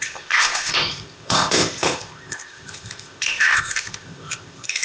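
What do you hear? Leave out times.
Eggs cracked one after another into a glass bowl.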